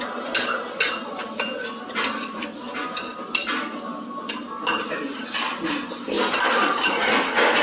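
Metal spoon clinking and scraping inside a stainless steel bowl: repeated short clinks, with a denser spell of scraping about six and a half seconds in.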